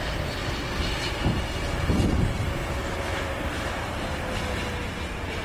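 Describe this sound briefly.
Boeing 777-300ER's jet engines running on landing approach, a steady roar with a faint tone that slowly falls in pitch as the airliner passes.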